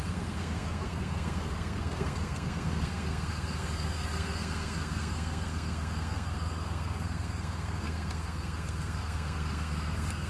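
5.9 L Cummins inline-six turbo-diesel of a 2005 Dodge Ram running at low road speed, heard from inside the cab as a steady low drone. It is running on a single-injection-event tune meant to give it a 12-valve character.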